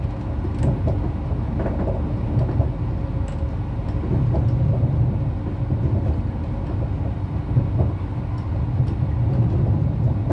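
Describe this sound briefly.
Bombardier AGC (B82500-series) railcar running at speed, heard from inside the passenger cabin: a steady low rumble of wheels on rail with scattered light clicks.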